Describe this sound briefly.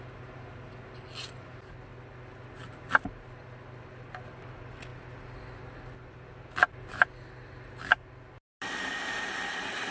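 Chef's knife knocking on a wooden cutting board while herbs and an onion are cut, a handful of sharp separate knocks over a low steady hum.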